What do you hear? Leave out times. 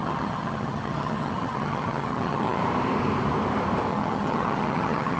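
Steady outdoor background noise, an even rush with no distinct events, of the kind of distant road traffic; the goat does not bleat.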